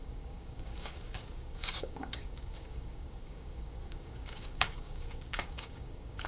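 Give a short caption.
A CD set and its cardboard slipcase being handled.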